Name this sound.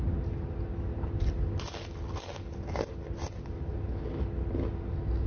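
cracker chewing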